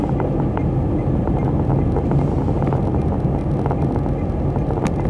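Car cabin noise while driving slowly: a steady low rumble of engine and tyres, with scattered light clicks.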